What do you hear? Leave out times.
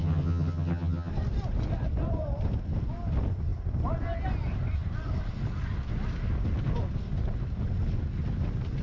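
Wind buffeting the camera's microphone as a track bike is ridden at racing speed, a loud, steady rumble.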